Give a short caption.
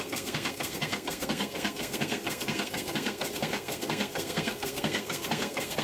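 Old Ruston Hornsby horizontal single-cylinder diesel engine with a large flywheel, running steadily with a rapid, even mechanical clatter.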